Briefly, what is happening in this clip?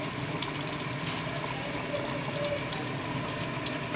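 Wooden spoon stirring chicken in gravy in a large aluminium pot.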